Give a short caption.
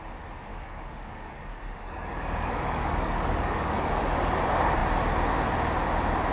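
Diesel multiple unit's underfloor diesel engine running, a steady low hum with a constant pitch.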